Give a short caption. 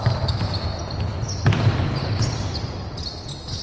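Basketball game play on a wooden court: a ball bouncing and dribbled.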